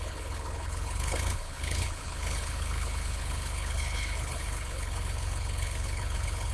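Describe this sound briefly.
Massey Ferguson 9000 tractor's three-cylinder diesel engine running steadily while its hydraulics tip the loaded trolley.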